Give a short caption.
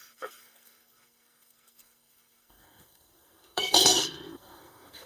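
A Baldor motor's sheet-metal fan shroud being handled. First come a few light metallic clinks as it is worked off the motor. Later come two louder, longer clattering scrapes of the metal shroud against a stone bench top.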